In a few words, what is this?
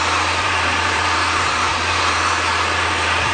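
hammer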